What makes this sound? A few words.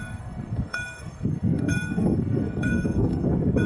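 crossing bell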